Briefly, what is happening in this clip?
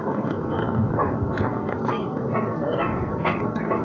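Charcoal scratching and rubbing across drawing paper while shadow areas are shaded in.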